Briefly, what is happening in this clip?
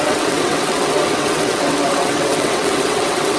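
Electric countertop blender running steadily at speed.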